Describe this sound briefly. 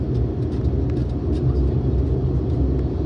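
Bombardier Q400's Pratt & Whitney PW150A turboprop and six-bladed propeller running steadily while the aircraft taxis, heard inside the cabin as a steady low drone.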